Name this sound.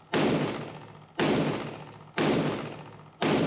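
pistol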